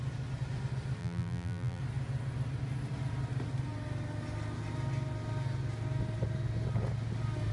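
Small ride-on road roller's engine running at a steady, loud drone as the machine drives along.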